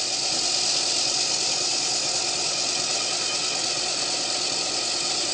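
Drill press running steadily with a Tapmatic tapping head spinning in the chuck, the tap turning freely and not yet fed into the titanium: an even hum with a high hiss.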